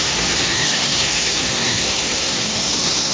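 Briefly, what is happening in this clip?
A live-steam ride-on miniature train passing.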